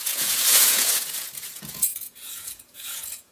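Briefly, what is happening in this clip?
Kitchen prep sounds.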